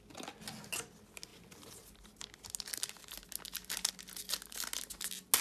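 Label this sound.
foil wrapper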